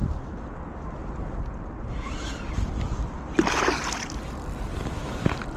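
Water sloshing, with a short splash about three and a half seconds in and a sharp knock near the end.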